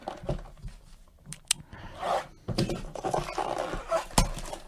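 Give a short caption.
Clear plastic shrink wrap crinkling and tearing as gloved hands work it off a cardboard box of baseball cards, with the box rustling.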